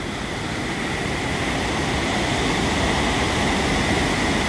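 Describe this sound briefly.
Small quadcopter drone's propellers running steadily: a high whine in two pitches over a broad rushing noise.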